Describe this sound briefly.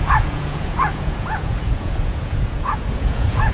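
A dog whining and yipping in short rising-and-falling cries, over and over, over a steady low rush of water pouring through a weir spillway.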